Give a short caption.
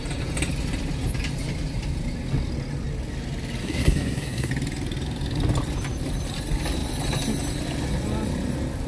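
Steady low rumble of a car's engine and tyres, heard from inside the cabin while driving, with voices in the background.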